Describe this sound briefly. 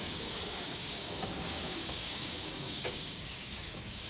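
Narrow-gauge steam locomotive pulling away.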